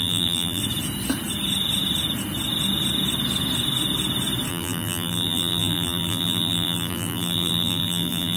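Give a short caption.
Insects trilling.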